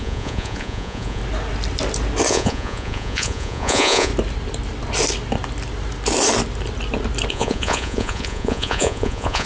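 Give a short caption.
Close-up eating sounds of cheese tteokbokki: soft, wet chewing and mouth clicks on chewy rice cakes.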